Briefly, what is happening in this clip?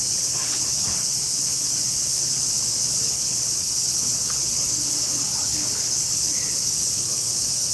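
Cicadas buzzing in a steady, high-pitched chorus that does not let up, with faint distant voices beneath.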